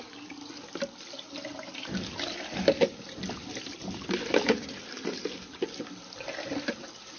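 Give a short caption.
Tap water running into a plastic basin while hands rub and splash kiwifruit about in a plastic bowl, with irregular louder splashes and knocks.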